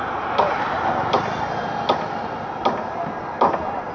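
Evenly spaced blows of a tool striking wood in wooden fishing boat building, about one every three-quarters of a second, each with a short ring.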